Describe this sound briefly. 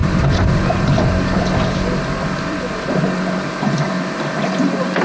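Steady low hum of boat motors, with knocks and scattered sharp clicks of fishing tackle being handled in a small boat.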